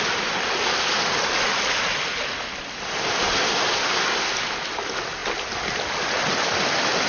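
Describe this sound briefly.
Sea surf washing on the beach.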